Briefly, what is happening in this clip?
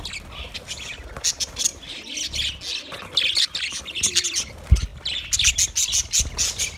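A flock of budgerigars chattering: many rapid overlapping chirps and warbles, with low rumbles underneath at times.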